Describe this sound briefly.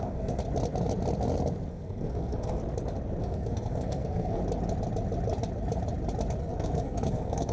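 A drag car's engine running steadily as the car rolls along at low speed, a heavy low rumble throughout.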